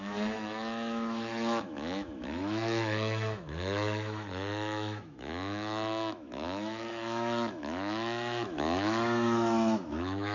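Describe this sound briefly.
Engine and propeller of an aerobatic radio-controlled airplane in flight, the throttle worked up and down constantly.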